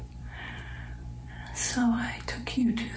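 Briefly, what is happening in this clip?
A woman whispering softly into a close microphone, with a steady low hum underneath.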